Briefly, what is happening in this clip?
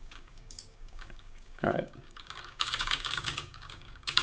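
Computer keyboard typing.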